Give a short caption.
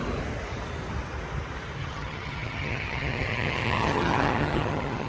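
Wind rumbling on a phone's microphone outdoors.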